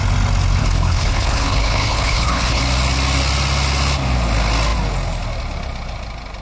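Diesel engine of a Hindustan tractor working hard as it tows a sugarcane-loaded trolley stuck in mud, with a second tractor's engine running behind it. The deep, steady engine note eases off and grows quieter over the last two seconds.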